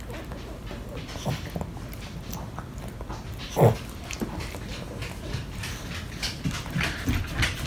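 Chihuahua gnawing on a dog chew: scattered short crunching and clicking bites, with one louder one about three and a half seconds in and the bites coming thicker toward the end.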